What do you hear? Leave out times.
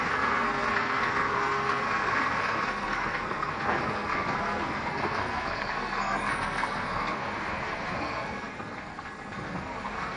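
CAT 14G motor grader running as it works its blade into a pile of crushed gravel, a steady engine-and-machine noise that swells and eases.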